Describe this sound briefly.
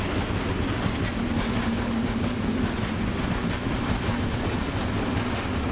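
Freight train of hopper wagons rumbling and clattering past at close range, wheels clicking over the rail joints.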